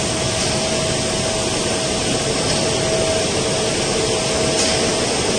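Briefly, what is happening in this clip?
Steady fan-like machinery hum of a plant room, with a faint steady whine that drops out briefly now and then.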